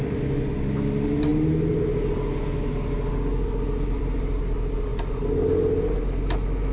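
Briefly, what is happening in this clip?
Jeep Wrangler engine running at low speed close by, its pitch rising and falling with the throttle, over the rumble of tyres rolling on a gravel trail with scattered ticks of stones.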